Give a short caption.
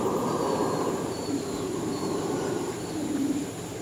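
Howler monkeys roaring in long swelling waves that rise and fade several times. Beneath and above them run a steady high insect whine and runs of short, high, evenly repeated chirps, with a few sharp clicks.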